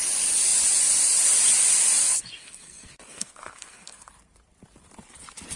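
Steady hiss of pressurised gas rushing out at a bicycle tyre, cutting off sharply about two and a half seconds in. After it come quiet knocks and rustles of the tyre being handled.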